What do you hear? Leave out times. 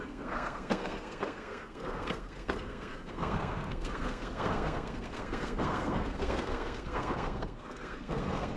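Mountain bike rolling along a dry dirt singletrack: tyre noise over dirt and loose stones with the bike rattling over bumps, and a steady rumble of wind on the camera mic.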